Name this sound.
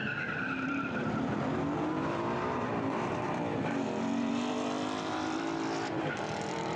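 race car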